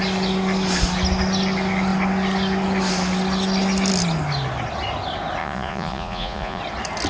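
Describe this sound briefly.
A motor hums at a steady pitch.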